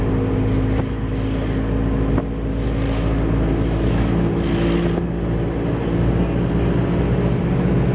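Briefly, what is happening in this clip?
A vehicle's engine running steadily with a low, even hum, with wind noise over it.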